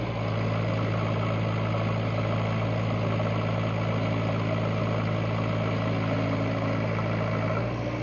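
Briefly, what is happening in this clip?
JCB 3DX backhoe loader's diesel engine running steadily while the machine works stuck in mud.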